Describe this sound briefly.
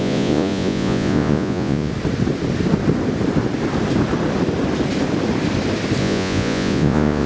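Strong storm wind blowing on the microphone as a steady low rush, over rough surf breaking on the beach.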